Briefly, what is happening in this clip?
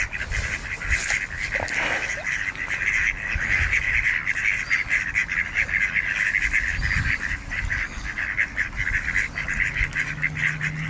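A group of mallard ducks quacking and chattering almost without pause.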